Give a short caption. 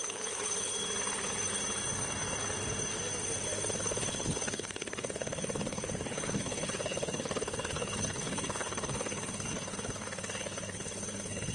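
Light turbine helicopter flying low and coming in to land.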